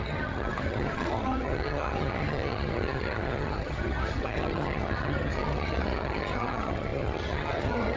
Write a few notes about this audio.
In the underground mall, Fast-food restaurants(KFC), Binaural recording, Zoom H6+ Soundman OKM II